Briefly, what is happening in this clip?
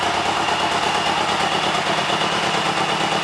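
Suzuki Boulevard C109R's 1783 cc V-twin idling steadily, having just been started.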